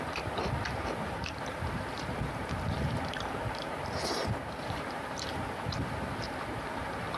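Close-up chewing and lip-smacking of a person eating rice and fish curry by hand, with crisp crunches from a bitten raw cucumber slice and scattered wet clicks over a steady low rumble.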